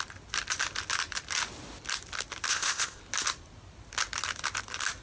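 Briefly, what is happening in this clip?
Plastic speed cube being turned quickly by hand: rapid clicking of the layers in bursts with short pauses.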